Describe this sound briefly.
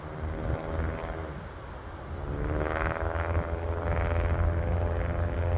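Business jet's engines climbing out after takeoff.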